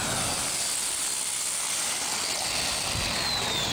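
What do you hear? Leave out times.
450-size radio-controlled helicopter spooling down on the ground.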